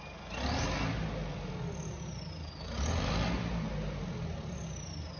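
Mahindra Yuvo 575 4WD tractor's four-cylinder diesel engine with a fitted turbocharger, revved in short blips: twice, and a third time at the very end. Each blip brings a quickly rising turbo whine, then a long whistle that falls in pitch as the engine drops back.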